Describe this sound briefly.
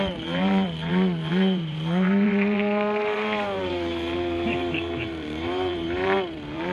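ZDZ 180 two-stroke gasoline engine with Hype can mufflers on a large RC aerobatic airplane, running hard in flight, its pitch rising and dipping again and again as the throttle is worked through the manoeuvres.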